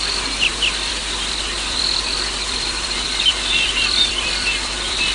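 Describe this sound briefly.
Night chorus of crickets and other insects: dense high chirping over a steady high trill.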